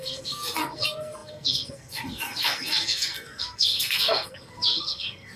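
Small birds chirping in short, repeated chirps, several of them falling steeply in pitch.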